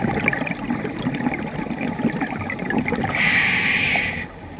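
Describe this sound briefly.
Scuba breathing heard underwater.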